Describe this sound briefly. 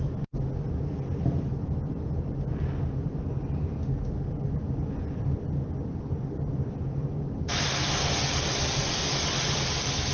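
Airbrush spraying paint onto a fishing lure in three bursts of hiss.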